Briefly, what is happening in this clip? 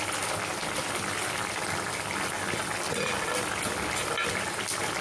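Tamarind-based vada curry bubbling at a steady boil in a pan.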